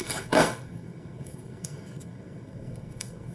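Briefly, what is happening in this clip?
A small dog pawing and tearing at a cardboard box: faint scratching and rustling of the cardboard.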